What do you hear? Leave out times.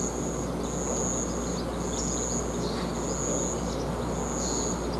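An insect chirping in a steady rhythm.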